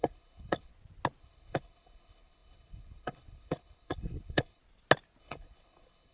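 Repeated sharp strikes of a tool on a hard material, about two a second, pausing briefly about one and a half seconds in before going on irregularly.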